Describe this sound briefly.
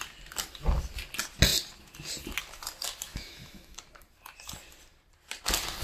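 Plastic packaging pouches being torn open and crinkled by hand.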